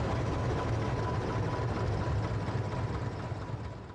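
Light airplane's piston engine and propeller running steadily with a low throb, heard from a wing-mounted camera; the sound fades out near the end.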